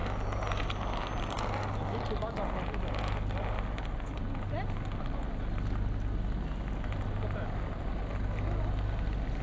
Airport Poznan - Lawica, out of the terminal - towards the plane
leaving the terminal and slowly walking towards the plane and up the stairs. passengers talking to the staff and leaving the handbags on the trolley.